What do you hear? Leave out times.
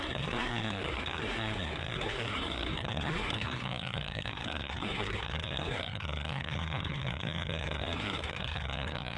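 Ducati 888's 90-degree V-twin engine running loud under heavy wind noise on the onboard microphone.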